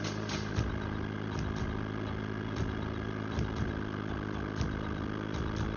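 Motorcycle engine running at a steady pitch while cruising, heard from a camera mounted on the bike, with irregular clicks and knocks scattered over it.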